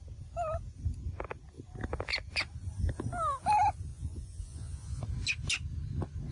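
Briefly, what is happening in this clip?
Young macaques giving a few short, squeaky calls. Sharp clicks and taps, several in quick pairs, are the loudest sounds.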